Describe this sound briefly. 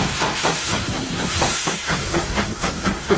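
GWR Collett 0-6-0 steam locomotive No. 3205 passing with a train of coaches, its exhaust beating rapidly over a steady hiss of steam.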